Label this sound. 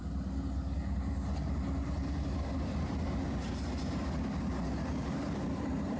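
freight train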